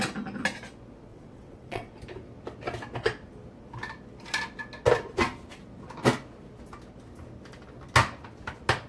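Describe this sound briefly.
Small electric food processor: plastic clicks and knocks as its lid and feed chute are fitted.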